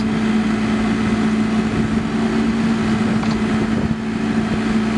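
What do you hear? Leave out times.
Case 580 Super M Series II backhoe's four-cylinder turbo diesel engine running steadily while the backhoe boom and bucket are worked. Its pitch dips slightly a few times.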